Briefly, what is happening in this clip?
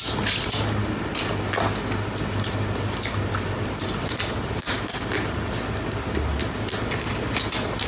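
Blue crab shells being cracked and picked apart by hand while eating, with irregular sharp cracks and clicks and some chewing.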